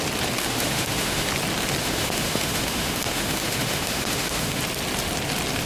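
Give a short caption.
Steady rain falling on a window.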